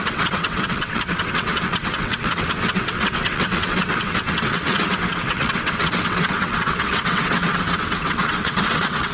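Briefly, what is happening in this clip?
J. I. Case 110 steam traction engine running as it pulls a gang plow, its exhaust beating rapidly over a noisy hiss.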